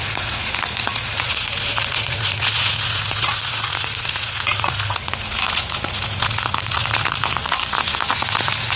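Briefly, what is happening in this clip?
False morel mushrooms frying on high in a skillet, sizzling with frequent popping and crackling. A steady low hum runs underneath.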